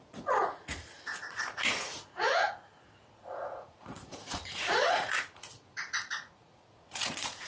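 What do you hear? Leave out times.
A dog whining several times in short calls that slide up and down in pitch, mixed with the crackle of adhesive tape being handled and pressed down on a canvas.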